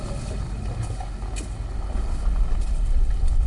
Wave Organ sounds recorded with a Zoom